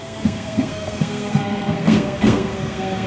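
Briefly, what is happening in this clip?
Train running, heard from inside the carriage: a steady rumble with a whine slowly falling in pitch and irregular clacks of the wheels over rail joints.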